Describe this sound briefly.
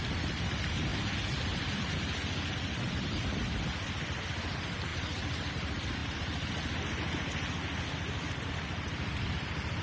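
Rain and water rushing over a flooded road, with vehicle engines running.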